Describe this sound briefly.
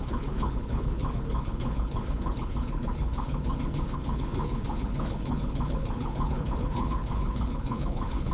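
Steady low rumble of vintage electric trams standing at a stop, heard from inside a tram cab.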